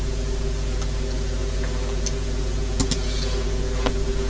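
A few sharp computer mouse clicks, about a second apart, over a steady low electrical hum.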